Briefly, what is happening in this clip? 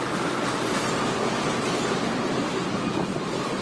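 Freight train of covered hoppers and tank cars rolling past close by: a steady rumble of steel wheels on rail with clickety-clack over the joints and faint wheel squeal.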